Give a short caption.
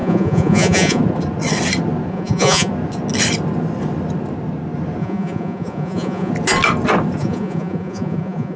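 Hand file rasping on a small silver piece in a few short strokes.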